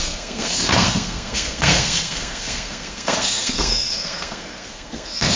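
Kickboxing sparring: a handful of sharp slaps and thuds as gloved punches and shin-guarded kicks land on gloves and bodies, a second or two apart, with bare feet shuffling on the mats between them.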